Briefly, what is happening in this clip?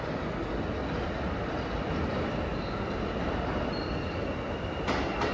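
New York City Subway 1 train of R62A cars approaching the platform through the tunnel: a steady rumble with high, thin wheel squeal on top.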